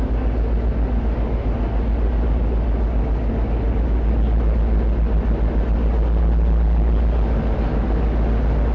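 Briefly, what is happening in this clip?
Ferry engines heard from the vehicle deck.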